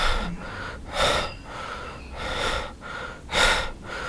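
A man breathing hard, gasping in and out with a strong breath about once a second and softer ones between, the panting of someone shaken and in distress.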